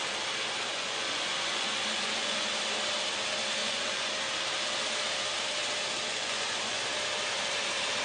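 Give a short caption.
Festool Planex Easy long-reach drywall sander, with its Festool CT36 AC dust extractor pulling air through the head, sanding painted popcorn ceiling texture. The motor spins up.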